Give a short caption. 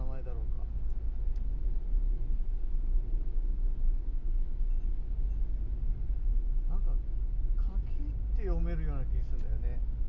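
Steady in-cabin road noise from a camper van driving on a wet road: a low rumble of engine and tyres with a hiss of tyres on the wet surface.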